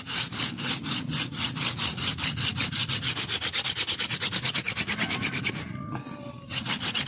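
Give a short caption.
Hand-drill friction fire: a wooden spindle spun back and forth between the palms, grinding in a hole in a wooden hearth plank.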